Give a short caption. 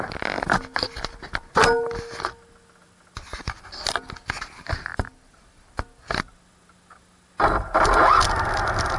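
Clicks and knocks of hands handling a camera mounted on a Traxxas Slash RC truck.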